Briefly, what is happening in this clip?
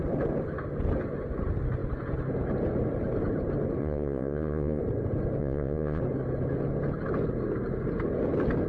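Vehicle engine running as it drives a rough dirt track, under heavy wind buffeting on the microphone. The engine note holds fairly steady.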